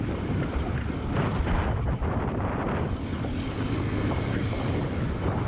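Heavy wind rumble on the microphone of a moving small single-cylinder motorcycle, its engine running underneath.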